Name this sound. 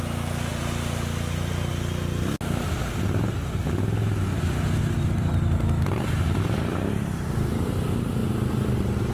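ATV engine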